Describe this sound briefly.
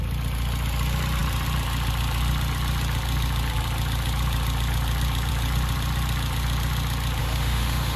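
BMW E30 M3's S14 four-cylinder engine idling steadily.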